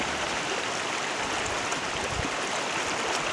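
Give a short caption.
Stream water running steadily.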